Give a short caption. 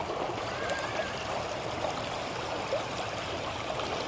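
Shallow creek running steadily over rocks, a soft continuous trickling rush.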